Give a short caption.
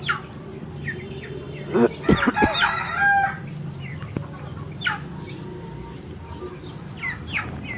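Young Brahma chickens clucking and calling on and off.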